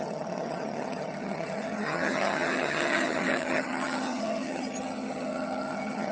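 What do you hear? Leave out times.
Side-by-side UTV engine running under load as it crawls up a rutted dirt climb.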